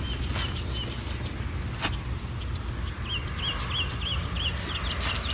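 A few scattered footsteps over a low, steady rumble, with a bird chirping short, high, repeated notes: a few near the start, then a quicker run of about nine in the second half.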